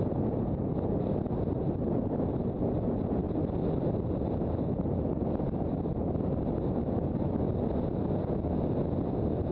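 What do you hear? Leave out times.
Motorcycle riding at speed: wind rushing over the microphone, with the Honda CB400 Super Bol d'Or's inline-four engine running underneath.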